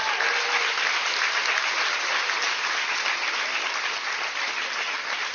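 Audience applauding steadily, with a few voices calling out over it at the start.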